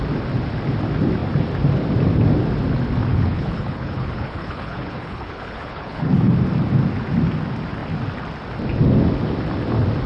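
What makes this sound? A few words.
thunderstorm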